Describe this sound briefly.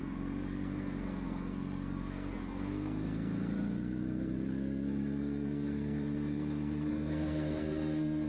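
Sport motorcycle engine running at low revs while riding slowly.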